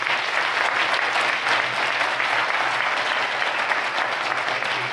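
Audience applauding: a steady round of clapping that breaks out right at the start.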